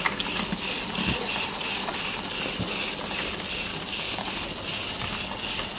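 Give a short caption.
Fleischmann model steam locomotive running along model railway track.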